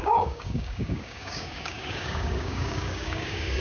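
A dog barking twice in quick succession at the start, followed by a low steady rumble.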